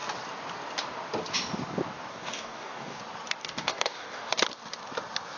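Scattered clicks and knocks of the loosened front steering knuckle and hub assembly being handled, coming more thickly in the last couple of seconds.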